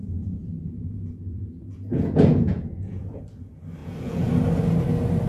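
Lift car of a Tepper elevator with a steady low hum as it travels, then a thump about two seconds in as it stops at the floor. From about three and a half seconds in, the automatic sliding car doors open with a steady rumbling whir from the door operator.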